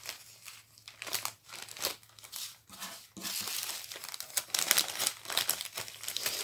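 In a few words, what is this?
plastic packaging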